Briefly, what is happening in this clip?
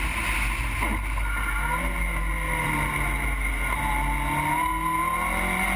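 Onboard sound of an open-cockpit race car's engine at full throttle, its pitch climbing steadily through a long pull.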